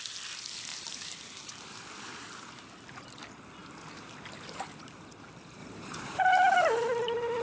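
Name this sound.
water, melody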